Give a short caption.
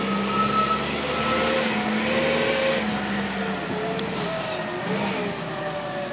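Forklift running as it drives, its motor whine rising and falling in pitch as it speeds up and slows down.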